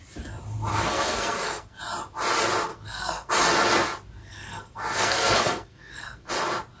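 A person blowing short, hard puffs of breath onto wet acrylic paint on a canvas, about one blow a second after a brief quiet start, spreading the paint into blooms and cells.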